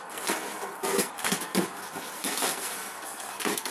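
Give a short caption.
Plastic packaging crinkling and rustling as it is cut open with a box cutter and pulled apart, with many irregular sharp crackles and light knocks of parts against the cardboard box.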